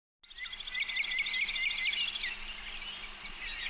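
A songbird singing outdoors: after a moment of silence, a rapid high trill of repeated notes for about two seconds, then scattered fainter chirps over faint steady outdoor background noise.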